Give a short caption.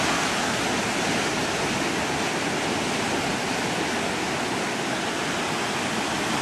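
Ocean surf breaking, a steady, even rush of water with no single wave or bird call standing out.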